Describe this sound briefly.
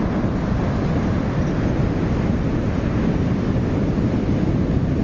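Steady roar of ocean surf breaking on a beach, mixed with wind buffeting the microphone.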